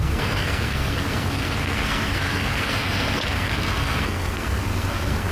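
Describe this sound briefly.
A low, steady engine drone mixed with wind noise.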